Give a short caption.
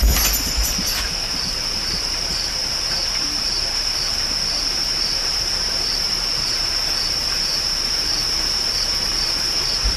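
Night insects chirring.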